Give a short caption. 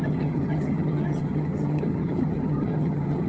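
Steady cabin noise of a Ryanair Boeing 737 airliner in descent: the jet engines and the rush of air past the fuselage, heard from a window seat as an even, low rush.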